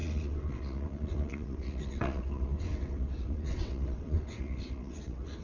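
Camlin Exam mechanical pencil's 2 mm 2B lead scratching across notebook paper in short drawing strokes, with one sharp tap about one and a half seconds in.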